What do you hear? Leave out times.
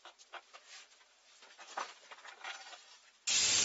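Scattered light clicks and rattles of metal parts and straps being handled.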